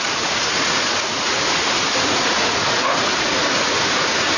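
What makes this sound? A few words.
water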